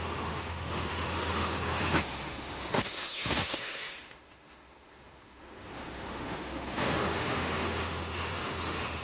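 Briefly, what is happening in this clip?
A chain of matchsticks flaring one after another with a steady hissing crackle.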